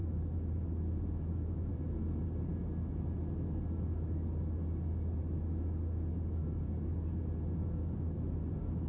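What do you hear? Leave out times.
Airliner cabin noise in flight: the steady drone of the engines and airflow, a deep even hum with a few faint, steady high tones above it.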